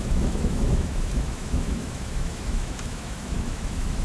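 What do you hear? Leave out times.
Heavy rain pouring steadily.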